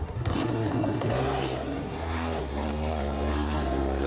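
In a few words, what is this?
motorcycle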